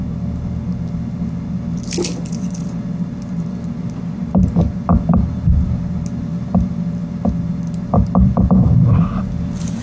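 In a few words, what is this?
sandpaper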